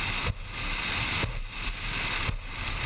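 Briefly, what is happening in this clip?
High-performance offshore powerboat running at speed: its engine noise mixed with rushing wind and water, loud and continuous.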